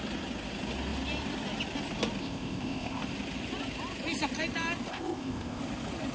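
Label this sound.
vehicles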